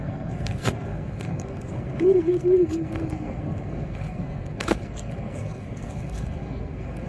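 Fire of burning engine oil and wood crackling quietly, with scattered sharp pops, the loudest about half a second in and about four and a half seconds in. A brief wavering tone sounds about two seconds in.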